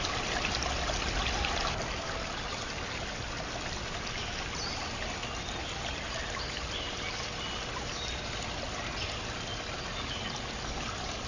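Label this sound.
stream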